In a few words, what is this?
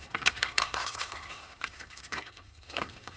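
kitchen handling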